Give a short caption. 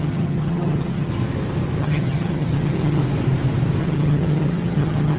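Steady low rumble of road traffic and running engines, with a few faint clicks.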